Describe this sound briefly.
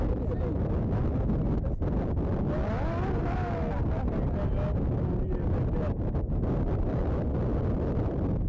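Strong wind buffeting the microphone in a loud, steady rumble.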